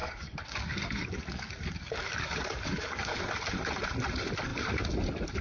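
Husky puppy splashing with its paws in a stainless steel water bowl, water sloshing and spattering over the rim onto concrete in irregular splashes. A low wind rumble on the microphone runs underneath.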